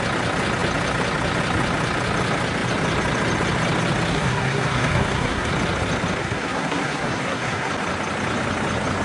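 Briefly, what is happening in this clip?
Decorated heavy truck's diesel engine idling steadily through a split-manifold (mani-wari) exhaust.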